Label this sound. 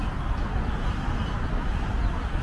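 ambient noise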